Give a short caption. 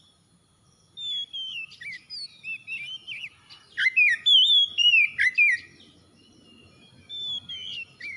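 Oriental magpie-robin singing.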